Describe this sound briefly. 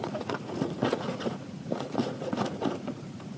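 A cardboard mailing box being handled and moved about, with quiet irregular rustling, crinkling and light taps.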